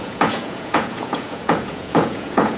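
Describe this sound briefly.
Fillet knife cutting through a northern pike fillet along its Y bones.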